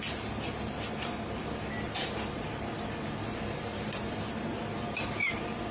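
Steady low hum of kitchen background noise, with a few light handling clicks and two sharper clicks about five seconds in.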